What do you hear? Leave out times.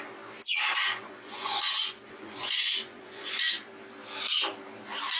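DeWalt cordless drill driver sinking screws into layered plywood.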